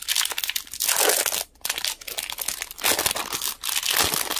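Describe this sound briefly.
Hands stretching, pulling and squeezing pink slime mixed with glitter, sequins and small beads, with dense sticky crackling and many small clicks.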